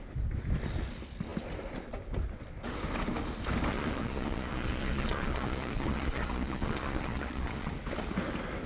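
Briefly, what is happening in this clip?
Mountain bike descending rough dirt singletrack.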